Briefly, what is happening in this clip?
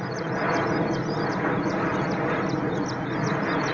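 Jet airliner passing overhead, its engines giving a steady rumble with a hum of steady tones in it. Rapid high-pitched chirping runs along with it.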